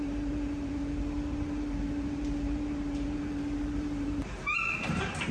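Baby monkey giving short high-pitched calls, a brief one just after the start and a louder one near the end, followed by a few knocks as it climbs onto a wooden chair. A steady low hum runs underneath and stops about four seconds in.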